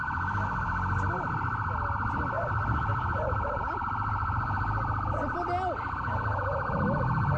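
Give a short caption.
Police motorcycle siren sounding continuously with a quick warble, while the motorcycle's engine revs up and down beneath it.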